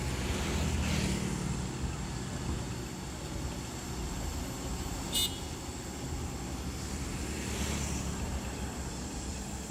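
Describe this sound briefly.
Kobelco SK200 hydraulic excavator's diesel engine running steadily under load while digging mud.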